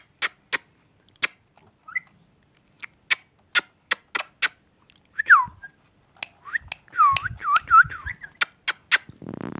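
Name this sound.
parrot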